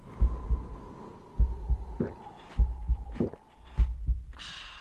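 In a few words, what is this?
thuds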